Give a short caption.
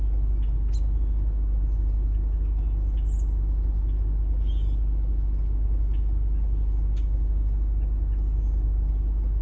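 Steady low rumble of roadside traffic, with a few short, faint bird calls now and then.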